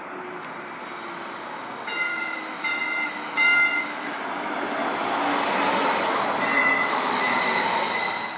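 Electric streetcar approaching and passing close by on street track. About two seconds in it sounds its warning bell three times in quick succession. Its running noise and a steady high wheel squeal then swell as it goes by, before the sound cuts off suddenly near the end.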